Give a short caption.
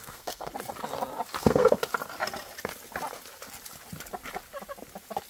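Hens clucking as they peck at cabbage leaves, with a scatter of small ticks and rustles.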